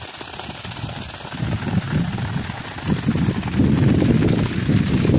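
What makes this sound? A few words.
water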